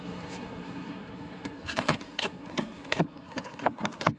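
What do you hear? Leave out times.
Gloved hand working the frozen, snow-caked door handle and door of a Chevrolet Silverado pickup: a run of sharp clicks and cracks.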